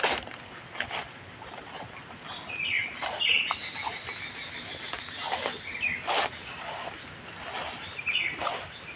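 Footsteps crunching and brushing through undergrowth at a walking pace, with birds chirping several times and a steady high insect drone.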